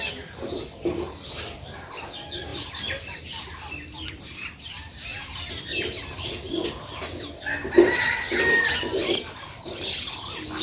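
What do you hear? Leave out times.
Birds calling outdoors.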